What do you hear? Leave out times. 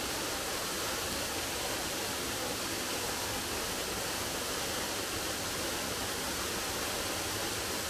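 Steady rushing of running water, a stream or waterfall, an even unbroken hiss with no change in level.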